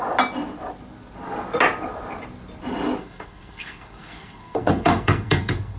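Glass mixing bowl and eggs handled on a kitchen counter: separate knocks and clinks, the loudest a sharp ringing glass clink about one and a half seconds in, then a quick cluster of knocks near the end.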